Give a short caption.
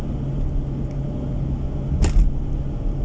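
Car driving at steady speed, heard from inside the cabin: a continuous low rumble of engine and tyres on the road, with scattered light clicks now and then.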